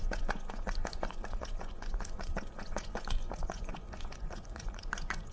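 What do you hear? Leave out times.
A cat lapping water from a glass, close-miked: a quick, irregular run of wet licks and clicks from its tongue.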